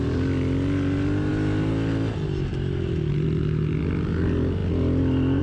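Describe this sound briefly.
Small 110cc single-cylinder engine being ridden hard, its pitch rising and falling again and again as the throttle is opened and closed and the gears change.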